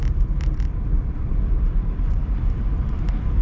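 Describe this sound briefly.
Steady low rumble of road and engine noise inside a moving car.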